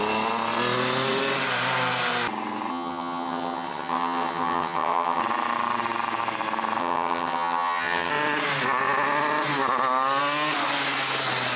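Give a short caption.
A 40-horsepower two-stroke engine with a long expansion-chamber exhaust, revving up and dropping back several times as the homemade tractor accelerates on a test drive. It revs much higher, with a power band the owner finds too high and too short, which he blames on the exhaust being too long.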